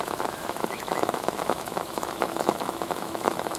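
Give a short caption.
Steady rain falling, a dense patter of drops.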